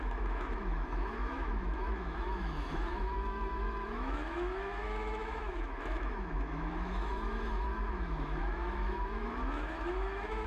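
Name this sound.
race car engine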